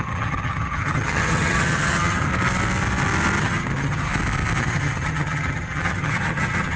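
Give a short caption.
Yamaha MT-10's crossplane inline-four engine at race-track speed, heard from on the bike. Its pitch climbs under hard acceleration and drops back as it slows for corners, several times over, with bursts of wind noise on the microphone.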